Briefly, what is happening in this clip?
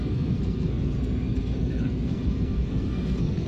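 Cabin noise of an Embraer E190 jet airliner on final approach with flaps extended, heard inside the cabin over the wing: a steady low roar of engines and airflow with faint steady whining tones.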